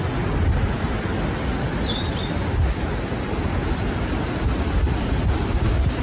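Outdoor wind buffeting the microphone in low, irregular rumbles over a steady hiss, with a few short bird chirps.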